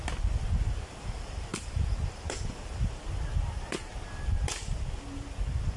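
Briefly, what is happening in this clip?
Dead branches snapped by hand, about nine sharp cracks at irregular intervals over a low rumble.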